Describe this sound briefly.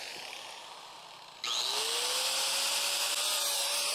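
Corded angle grinder with a flap disc grinding the steel lip of a mini excavator's quick hitch.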